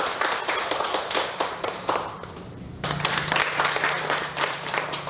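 A small group of people clapping in a room, in two rounds with a short lull about halfway through.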